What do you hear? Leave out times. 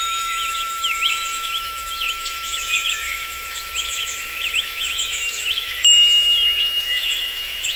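Wind chimes ringing.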